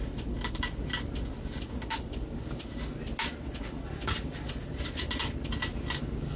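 Plastic deco mesh being handled and unrolled from its cardboard core tube: faint rustling with scattered small clicks, the sharpest about three and a half seconds in and a quick run of them around six seconds.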